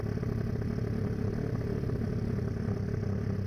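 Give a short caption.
Honda Tiger motorcycle's single-cylinder four-stroke engine, built up to 300cc, running steadily at a moderate, even pace while riding along. The engine is still being run in, so it is held back rather than revved hard.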